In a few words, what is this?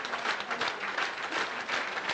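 applause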